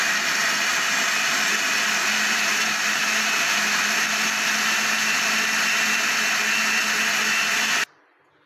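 Electric blender running at full speed, grinding tomatoes, onions and spices into a wet purée: a loud, steady whir with a low motor hum underneath. It cuts off suddenly about eight seconds in.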